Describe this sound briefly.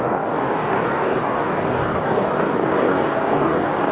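Steady city street traffic noise, with vehicles running past.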